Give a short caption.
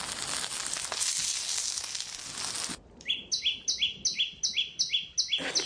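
Frogs sizzling in sauce on a hot grilling stone.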